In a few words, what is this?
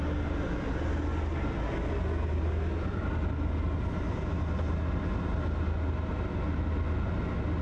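machine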